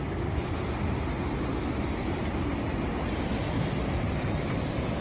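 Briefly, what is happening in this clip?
Steady rushing of a Himalayan river's waterfall as the water plunges through a rock gorge into a churning pool.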